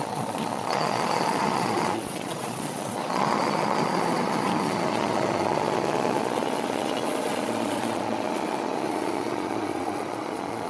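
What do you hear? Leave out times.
Mack CH613 tractor's diesel engine running as the truck moves off.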